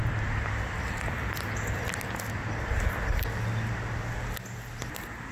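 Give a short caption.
Outdoor residential ambience.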